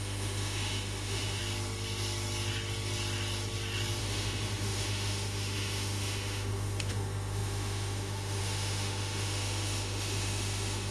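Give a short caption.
Hot air gun running steadily, its blower motor humming at a constant pitch while it heats the solder of a flash memory chip on a circuit board.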